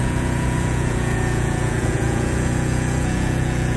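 Can-Am Outlander 800 Max ATV's V-twin engine running steadily while being ridden at an even pace.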